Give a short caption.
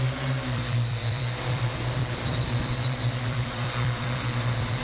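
Parrot AR.Drone quadcopter's electric motors and propellers buzzing steadily in flight, picked up close by the camera mounted under the drone.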